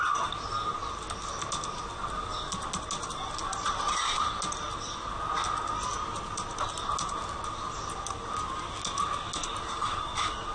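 Computer keyboard typing: irregular keystroke clicks, some in quick runs, over a faint steady hum. A brief louder sound comes right at the start.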